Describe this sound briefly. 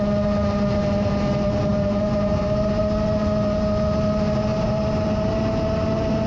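The motors and propellers of an iFlight Chimera 7 FPV quadcopter whine steadily in flight, picked up by its onboard GoPro along with wind rush.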